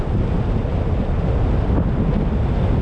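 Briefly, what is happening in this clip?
Car being driven, heard as steady road and wind noise on a GoPro microphone.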